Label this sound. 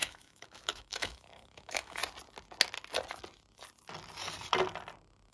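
plastic tray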